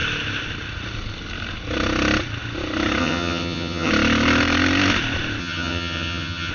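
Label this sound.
dirt bike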